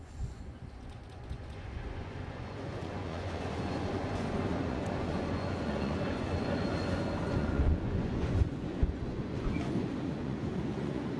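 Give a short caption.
Grain train rolling past, its wagon wheels clattering over the rails.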